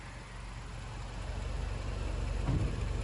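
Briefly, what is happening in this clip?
A car engine idling close up.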